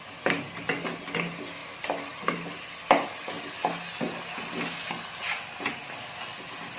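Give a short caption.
Chicken wing pieces sizzling as they fry in a non-stick pan while a wooden spatula stirs them, with irregular scrapes and knocks of the spatula against the pan.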